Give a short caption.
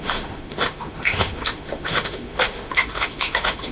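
Close-miked mouth sounds of eating semolina fufu with egusi soup by hand.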